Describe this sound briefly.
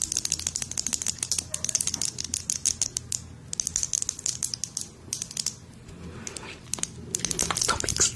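Close-miked ASMR trigger sounds: rapid, irregular crackling and clicking.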